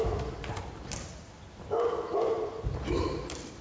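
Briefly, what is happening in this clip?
Bajiquan partners slamming bodies together in tie shan kao shoulder-and-back strikes.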